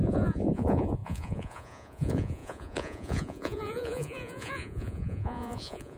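Footsteps and rustling handling noise as a phone is carried over mulch and grass, loudest in the first second and a half, followed by a few short wordless wavering vocal sounds from a child.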